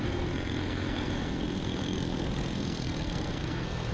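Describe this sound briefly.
Motor scooter engine running at riding speed, its pitch rising and falling with the throttle, under a steady rush of wind and road noise on the microphone.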